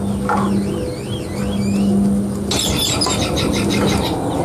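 A bird calling in the background, a quick run of wavering up-and-down slurred notes, followed about two and a half seconds in by a brief cluster of sharp clicks and knocks.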